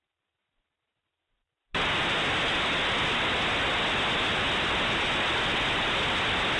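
Loud static hiss, an even noise across all pitches, that starts abruptly about one and a half seconds in and cuts off suddenly about five seconds later; before it there is only a faint hiss.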